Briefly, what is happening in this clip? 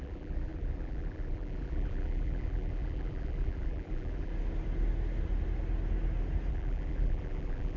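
Car driving at a steady speed: a constant low rumble of engine and road noise with a steady hum.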